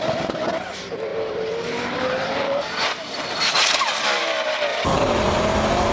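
Twin-turbo V10 of a Lamborghini Gallardo accelerating hard, its pitch climbing and dipping at gear changes, with a crackle and falling sweep around three and a half seconds in. About four and a half seconds in it cuts abruptly to a louder, steadier engine note as the car pulls away down the strip.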